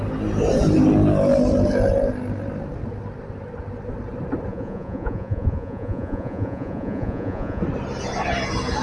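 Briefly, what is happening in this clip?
Steady road and engine rumble of a vehicle driving through light city traffic.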